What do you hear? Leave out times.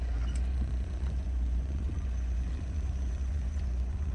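Motorboat engine running at a steady speed, a constant low hum heard from on board, with a few faint clicks.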